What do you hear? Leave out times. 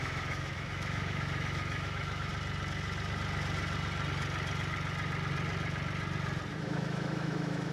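Massey Ferguson 240 tractor engine running steadily while the tractor is driven.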